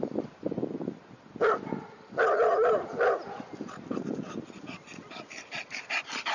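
A dog barking, four short barks between about one and a half and three seconds in. Rapid clicks and scuffing follow, with a loud burst of scuffling noise near the end.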